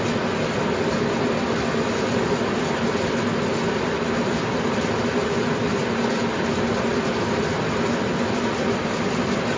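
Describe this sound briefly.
Steady, unchanging mechanical hum with a constant hiss, like a fan or similar machine running.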